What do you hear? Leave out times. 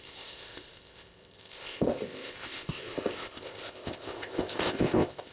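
Packaging crinkling and rustling as parts are unwrapped and handled, with scattered knocks and clicks.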